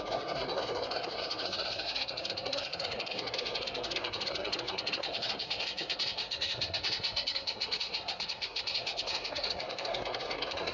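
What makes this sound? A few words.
model steam train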